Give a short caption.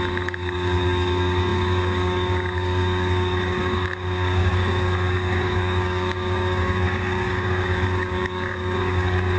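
Weight-shift microlight trike's engine and pusher propeller running steadily in flight, a loud, constant drone with a few brief dips in level.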